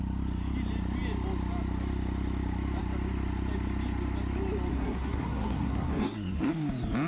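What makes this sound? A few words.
motorcycle engine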